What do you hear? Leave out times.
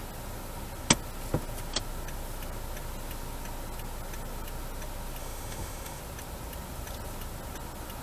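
Car's turn-signal indicator ticking steadily inside the cabin over a low engine and road hum.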